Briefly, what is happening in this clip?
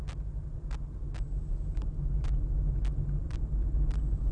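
Road noise inside a Honda Fit's cabin as the car accelerates onto an expressway.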